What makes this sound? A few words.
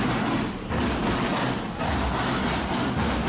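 drums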